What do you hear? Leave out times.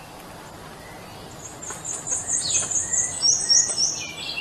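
Small songbirds calling.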